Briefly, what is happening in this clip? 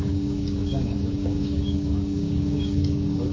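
Cabin of a Xiamen King Long electric low-floor midibus: a steady hum from the electric drive over a low rumble, with a faint regular tick in the background.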